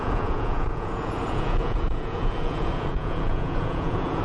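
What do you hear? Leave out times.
Jet engines of a Eurowings twin-engine airliner at takeoff power during the takeoff roll and initial climb: a loud, steady rumble.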